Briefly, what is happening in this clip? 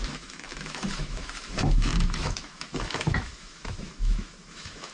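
Footsteps through a room, with scattered light knocks and rustles.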